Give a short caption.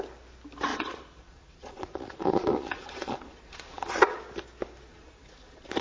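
Hand-stitching: waxed ribbon thread pulled through the holes of a PVC boot welt, a series of short, irregularly spaced pulls with small clicks.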